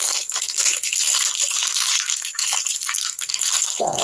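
Crinkling and rustling of packaging being handled, a quick irregular run of crackles.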